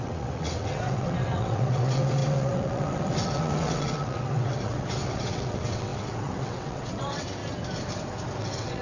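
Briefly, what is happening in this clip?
Inside a bus on the move: the engine and drivetrain run with a whine that drifts up and down with speed.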